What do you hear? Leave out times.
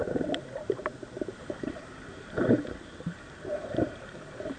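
Muffled underwater sound from an action camera's waterproof housing held underwater: irregular dull knocks and water sloshing as swimmers move around it.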